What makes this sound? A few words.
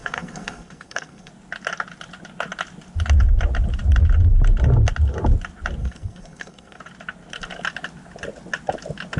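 earthquake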